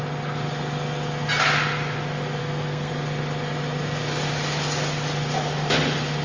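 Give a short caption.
Knocks and clatter of a stepladder being set up beside a wheelie bin and rubbish being moved.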